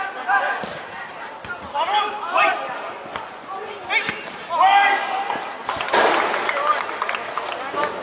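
Footballers shouting on the pitch in loud, drawn-out calls, with one sharp thud about six seconds in, and the faint open-air sound of a small football ground.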